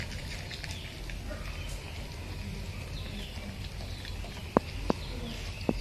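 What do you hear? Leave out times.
Golden retriever eating soft bread from a ceramic bowl: quiet chewing and mouthing.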